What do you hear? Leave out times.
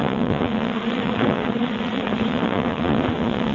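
Multirotor drone's motors and propellers buzzing steadily, with wind buffeting the microphone in gusts.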